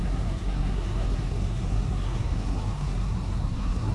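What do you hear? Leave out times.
Balkar combine harvester at full working speed as it cuts wheat: a steady engine drone with the low rumble of its machinery, holding an even level throughout.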